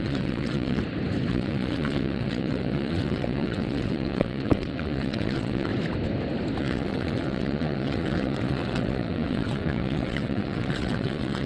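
Steady rush of wind and ocean surf, with light splashing from a small child's feet wading through shallow water. There are two short sharp knocks about four seconds in.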